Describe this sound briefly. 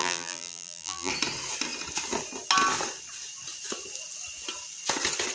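A wooden spatula stirring and scraping crumbly, oil-coated semolina around a metal pot in irregular strokes, with light knocks against the pan, as the semolina is roasted in oil for halwa.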